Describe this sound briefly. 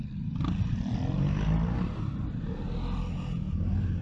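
Honda NC750X parallel-twin engine running at low speed through a turn.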